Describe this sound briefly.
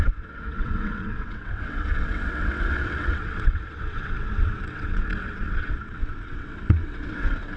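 Dirt bike engine revving up and down as the bike is ridden hard along a rough trail, heard close up from the rider's camera, with a few sharp knocks from bumps.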